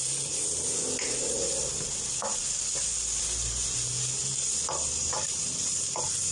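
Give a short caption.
Chopped peppers and carrots sizzling in a hot pan as they are stirred.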